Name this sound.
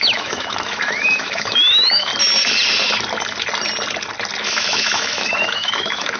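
bird bathing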